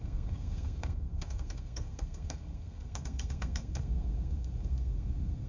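Keys clicking on a computer keyboard in a quick, irregular run of typing, over a steady low hum.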